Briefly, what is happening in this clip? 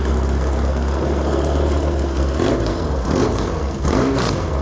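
Classic racing motorcycle engine idling with a steady low drone.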